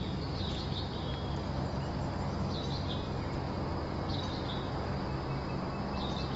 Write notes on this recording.
Bird sounds, Traffic Sound, Zoom H2n MS+XY